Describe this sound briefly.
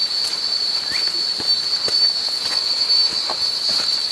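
Steady high-pitched insect chorus, with irregular footsteps on a dry dirt path beneath it.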